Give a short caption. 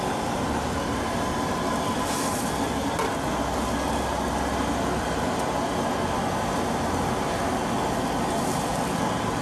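Steady roar of a high-output gas wok burner with food sizzling and bubbling in the wok.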